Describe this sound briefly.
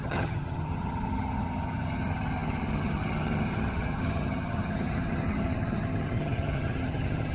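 An engine idling steadily, a low even hum at constant pitch.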